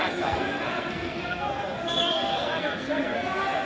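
Spectators and coaches talking and calling out around a wrestling mat in a gymnasium, many voices overlapping, with scattered thuds and one brief high squeak about two seconds in.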